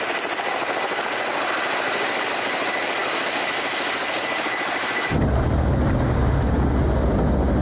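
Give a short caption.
Kamov Ka-32 coaxial-rotor firefighting helicopter hovering low over water with its snorkel dipped in to draw water, heard as a steady rush of rotor noise and downwash.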